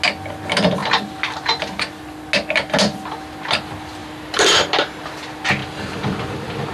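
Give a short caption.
Scattered metallic clanks and knocks as a steel bar is fitted into a lathe chuck and the jaws are tightened, over a steady hum.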